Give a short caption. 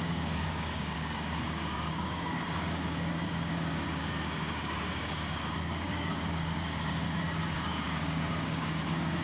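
Maxxi Bimo Evo Xtreme combine harvester's diesel engine running steadily.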